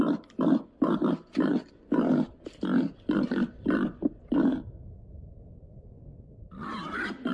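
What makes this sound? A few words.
babirusa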